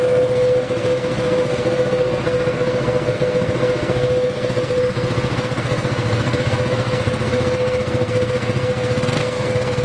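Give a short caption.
KTM Duke 200's single-cylinder four-stroke engine idling steadily, its exhaust note heard close up.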